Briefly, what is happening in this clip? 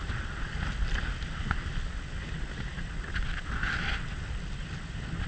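Runners of a wooden dog sled hissing steadily over snow while the sled is pulled along, with a low rumble of wind on the microphone.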